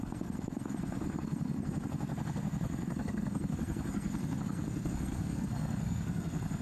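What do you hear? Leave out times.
CH-47 Chinook tandem-rotor helicopter flying close by: a loud, rapid rotor beat over the drone of its twin turboshaft engines.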